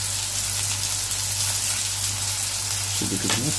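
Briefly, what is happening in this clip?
Battered mushrooms and onions sizzling steadily in oil in a nonstick wok, with a few light clicks scattered through and a low steady hum underneath.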